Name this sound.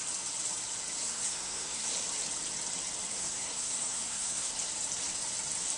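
faucet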